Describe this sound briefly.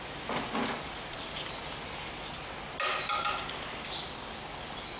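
Small metallic clicks and taps of hand tools and a 7 mm glow-plug terminal nut being worked off in a diesel engine bay.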